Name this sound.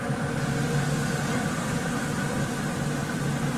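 machine hum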